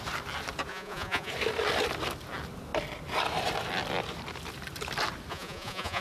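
Shovel blade digging and scraping loose soil out of a hole, a run of uneven scrapes and crunches with one sharp knock about two and a half seconds in.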